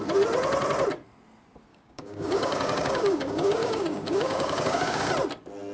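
Britannia CS4000+ three-needle coverstitch machine sewing ribbed knit fabric in two runs with a pause of about a second between them, its motor pitch rising and falling as the speed changes.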